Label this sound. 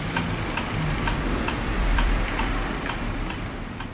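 ticking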